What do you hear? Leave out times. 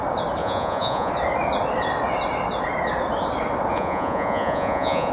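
Woodland songbirds singing phrases of quick, high repeated notes, over a steady background hiss.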